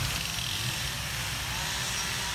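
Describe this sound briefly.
Chainsaws carving wood, the engines revving up and down between idle and cutting speed, with more than one saw running at once.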